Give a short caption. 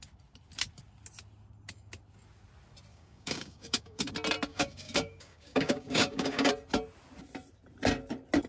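Stainless steel camp cookware clinking and clattering as it is handled on a metal table.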